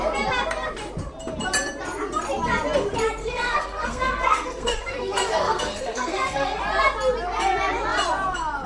Leforest, France - Cantine de L'école Jean Rostand
C'est l'heure de la cantine à l'école Jean Rostand (le préfabriqué n'existait pas encore sur google maps).
Enregistrement par les élèves de CM2 de l'école Jean Rostand.
It's lunch time at Jean Rostand school. Recording by the pupils of CM2 of Jean Rostand.